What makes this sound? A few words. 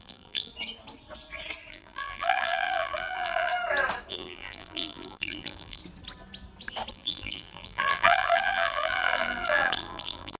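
rooster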